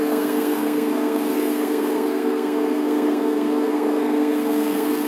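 Colloid mill running steadily with its hopper nearly empty: a constant two-note motor hum over an even hiss.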